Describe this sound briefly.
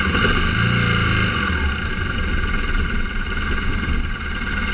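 A vehicle engine runs on the move under a steady rush of wind noise, its pitch rising and falling as it speeds up and slows.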